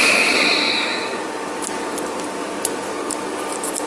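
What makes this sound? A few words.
breath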